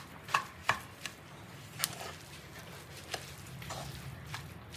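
A spoon stirring and mixing soft vegetable momo stuffing in a non-stick pan, knocking and scraping against the pan in light, irregular taps.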